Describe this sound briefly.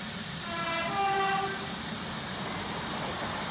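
LMS Stanier Black Five steam locomotive standing in steam, with a steady hiss and a low rumble.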